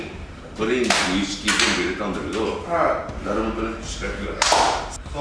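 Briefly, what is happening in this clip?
Men's voices shouting and calling out in a sumo practice hall, mixed with several dull thuds, typical of wrestlers' feet stamping down during shiko leg lifts.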